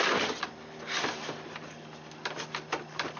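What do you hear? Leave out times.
Plastic cooling fan and shroud assembly knocking and scraping as it is worked down into place by hand, with irregular sharp clicks and clacks, a few of them loud.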